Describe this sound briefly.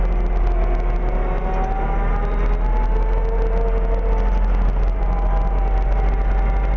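CLAAS tractor engine running as the tractor drives along, a steady low drone whose pitch drifts slowly up and down.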